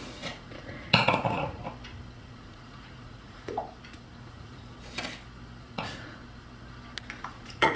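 Kitchenware being handled: a brief clatter about half a second in, then a few faint knocks and clinks over a low steady hum.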